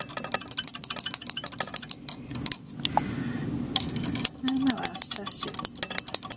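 A stirring rod clinking rapidly and irregularly against the inside of a glass test tube as an iron(III) solution is stirred to dissolve the solid, with a short pause partway through.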